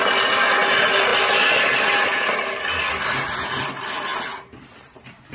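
Manual push reel lawn mower whirring as its blade cylinder spins and cuts grass while being pushed. The whirr cuts off abruptly near the end as the mower stops.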